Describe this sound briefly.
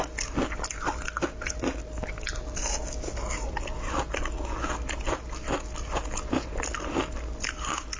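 A block of frozen matcha ice being bitten and chewed close to the microphone: a dense, continuous run of crisp crunches and crackles as the ice breaks between the teeth, with chewing between bites.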